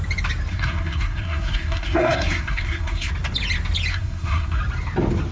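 Budgerigars chirping and chattering with many short, quick calls, a louder, lower squawk about two seconds in and another near the end, over a steady low rumble.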